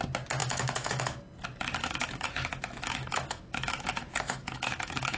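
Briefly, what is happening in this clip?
Fast typing on Qsenn Ares Q34 one-handed mechanical keyboards with Outemu switches, a typing-sound demonstration of the switch versions in turn, starting with the clicky blue switches. It comes in dense runs of keystrokes with a few short pauses between them.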